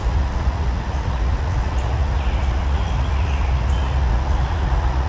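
Outdoor garden ambience: a steady low rumble, with a few faint distant bird chirps about halfway through.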